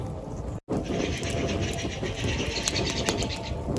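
Wood campfire crackling faintly: scattered soft pops and ticks over a low hiss. A brief dropout comes about a second in.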